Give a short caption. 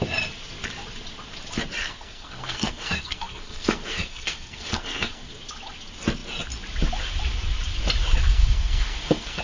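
Kitchen knife slicing part-cooked fatty pork into small pieces on a cutting board.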